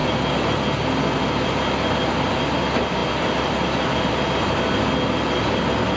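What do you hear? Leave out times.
Mercedes-Benz Unimog diesel engine running steadily under load, driving a grain-processing machine through its power take-off, the two giving one loud, unbroken machine noise with several steady tones in it.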